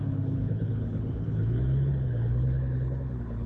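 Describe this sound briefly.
Car engine running.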